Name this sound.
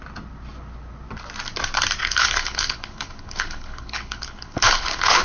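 card pack wrapper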